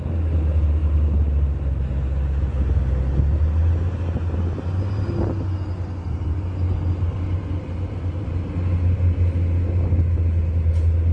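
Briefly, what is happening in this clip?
Diesel engine of a Hino six-wheel dump truck loaded with coal, running hard under load as it climbs a muddy pit road: a steady, deep drone.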